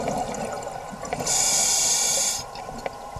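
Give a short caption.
Scuba diver breathing through an open-circuit regulator underwater.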